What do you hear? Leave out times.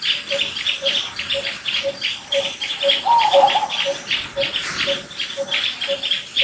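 Forest ambience of insects and birds: a steady fast insect chorus, a bird repeating one low note at an even pace throughout, and six short, slightly falling calls from another bird.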